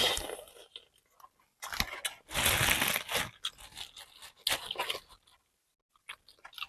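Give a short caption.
Plastic bag crinkling and crab-leg shells cracking as seafood boil is handled and eaten, with some chewing.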